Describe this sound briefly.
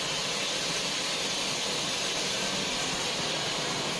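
Ground fountain fireworks (Diwali flowerpots) spraying sparks with a loud, steady hiss.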